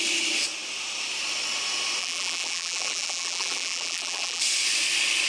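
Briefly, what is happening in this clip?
Knife-making belt grinder running at full speed with steel pressed against the belt.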